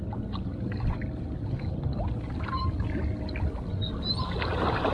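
Shallow sea water lapping and sloshing around wading anglers, over a steady low rumble of wind on the microphone.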